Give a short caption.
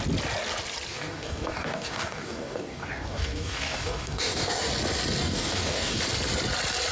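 Water poured from a plastic scoop splashing into a basin of water as raw beef is rinsed by hand.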